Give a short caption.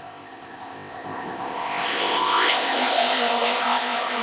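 Formula 1 car's 1.6-litre turbocharged V6 growing louder as it approaches.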